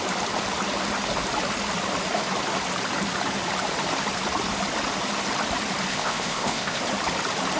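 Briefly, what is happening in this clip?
A forest stream running over rocks: a steady, even rush of water that stays the same throughout.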